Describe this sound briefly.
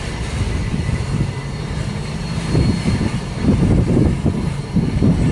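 Freight train cars rolling past a grade crossing, heard from inside a waiting car.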